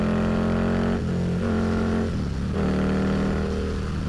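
Harley-Davidson V-Rod's liquid-cooled V-twin engine running steadily at highway speed. Its note shifts and dips for a moment around two seconds in before settling back.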